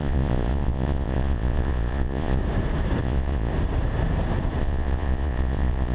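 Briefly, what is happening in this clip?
Steady rush of wind and road noise from a motorcycle riding in traffic, with its engine running underneath.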